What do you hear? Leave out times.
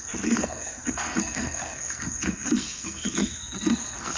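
A hand scooping and scraping pulp and seeds out of a hollowed pumpkin.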